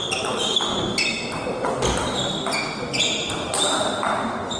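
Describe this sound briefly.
Table tennis play: the ball clicking off bats and table, shoes squeaking in short high chirps on the hall floor, over a murmur of spectators.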